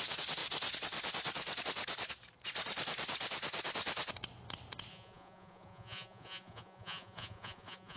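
Rapid back-and-forth rubbing of 220-grit sandpaper on a 3D-printed plastic tube, smoothing away the print's layer lines, with a short break about two and a half seconds in. Some four seconds in it gives way to quieter, separate scraping strokes of a needle file on the printed part.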